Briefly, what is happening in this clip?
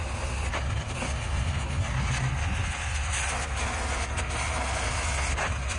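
Oxy-fuel cutting torch hissing steadily as it melts through a worn steel excavator-blade cutting edge, with constant crackling and popping of molten slag and sparks, over a low steady rumble. The cut is slow because dirt is packed behind the worn-down edge.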